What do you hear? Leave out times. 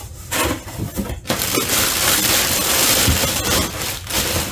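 Unpacking noise: plastic wrapping crinkling and rustling and cardboard packaging being handled, with scattered sharp knocks.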